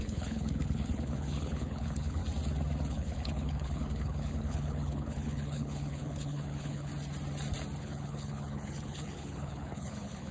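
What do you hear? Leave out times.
A steady low engine hum, with hooves and footsteps crunching on a gravel track.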